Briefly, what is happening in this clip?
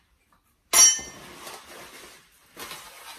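Packing paper and a cardboard box rustling and crumpling in irregular bursts while a porcelain dinner set is unpacked, with a few sharp knocks and clinks.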